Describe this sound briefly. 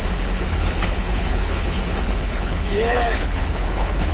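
Pakistan Railways passenger train in motion, heard inside the coach's vestibule: a steady, loud rumble of wheels on the rails.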